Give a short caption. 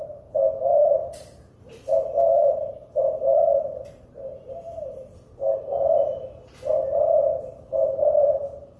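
Caged spotted doves cooing: low coo notes in repeated phrases with short pauses between them.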